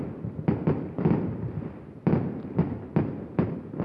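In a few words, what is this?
fireworks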